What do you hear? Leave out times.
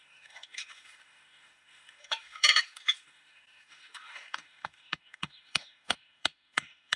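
A machete scraping and chopping in dry soil, with birds calling continuously in the background.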